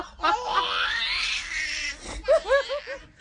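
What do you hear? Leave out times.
A baby laughing hard in high-pitched, rapidly repeating peals.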